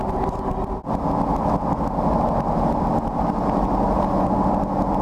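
Steady engine and road noise inside the cabin of the armored storm-chasing vehicle driving along the highway, with a low hum and a steady drone. The sound briefly drops out about a second in.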